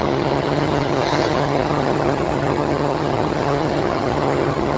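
Sea waves washing and breaking over shoreline boulders, a steady rush of surf, with wind buffeting the microphone.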